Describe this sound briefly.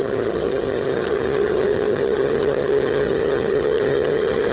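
Bafang BBS02 750 W mid-drive e-bike motor whining as the bike accelerates.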